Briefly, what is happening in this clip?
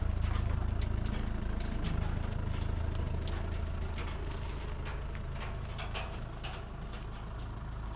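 Stones knocking against the steel bed of a pickup truck as they are handled.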